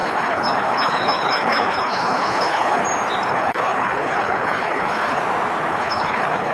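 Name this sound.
outdoor ambience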